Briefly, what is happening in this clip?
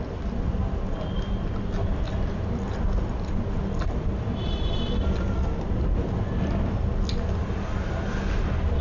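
Eating by hand from a steel plate: fingers squish and gather pea pulao against the metal, with chewing and scattered small sharp clicks.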